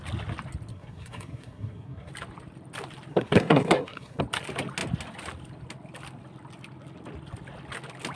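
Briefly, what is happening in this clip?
Small motorised outrigger fishing boat under way, its engine running steadily beneath wind and water noise.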